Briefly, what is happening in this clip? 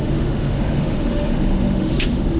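Steady hum of a tram standing still, heard from on board.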